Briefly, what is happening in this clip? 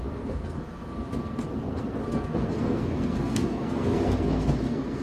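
A tram running along its rails, heard on board: a steady rumble of wheels on track that grows louder as it picks up speed.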